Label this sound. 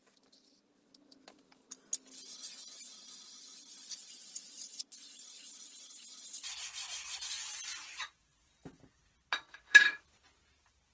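sharpening stone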